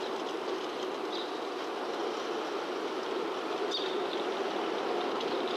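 Steady low hum of a distant two-car 105-series electric train and the station yard around it, with a few short high-pitched chirps, the clearest about four seconds in and just before the end.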